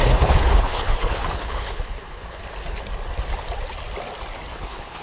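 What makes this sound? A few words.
waves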